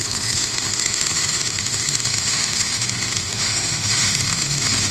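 Electric stick (shielded metal arc) welding: the arc crackles and sizzles steadily as a bead is laid on the steel bracket of a rubber truck engine mount.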